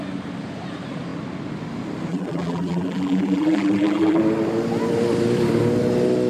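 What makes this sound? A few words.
motorcycle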